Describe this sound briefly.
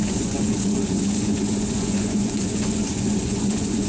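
Food sizzling on a hot flat-top griddle with a steady hiss, over a constant low motor-like hum. A few light clicks, like utensils on the metal, come through now and then.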